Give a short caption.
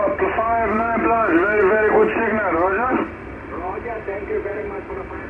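Amateur-radio voice on single-sideband from the Yaesu FRG-7700 receiver's loudspeaker, thin and cut off above the speech range, with the words not clear.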